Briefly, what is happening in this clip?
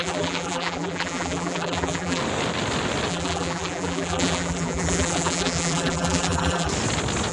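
Strong wind buffeting the microphone.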